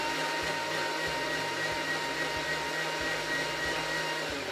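Thermomix food processor blending salmorejo ingredients (bread, garlic, onion, salt) at full speed, a loud steady whir with a high whine.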